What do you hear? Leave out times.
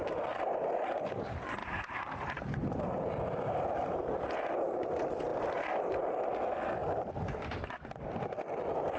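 Skateboard wheels rolling on a smooth skatepark surface, a steady rumble that drops out briefly a few times and is broken by a few sharp knocks of the board.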